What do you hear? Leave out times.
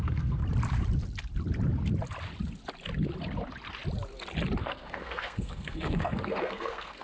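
Canoe paddle strokes dipping and pulling through lake water, with splashing and water slapping against the hull.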